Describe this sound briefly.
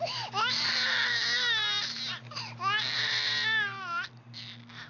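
High-pitched, wavering crying in about five drawn-out bouts with short breaks between them, like an infant crying.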